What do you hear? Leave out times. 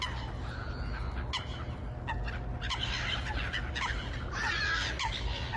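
A flock of gulls calling.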